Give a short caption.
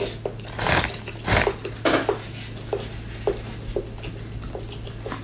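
Close-miked eating sounds: a mouthful of braised pork being bitten and chewed.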